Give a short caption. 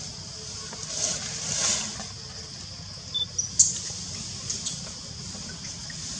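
Outdoor ambience: a steady high hiss over a low rumble.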